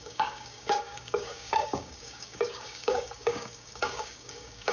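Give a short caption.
Chopped garlic sizzling in hot oil as it is sautéed to brown.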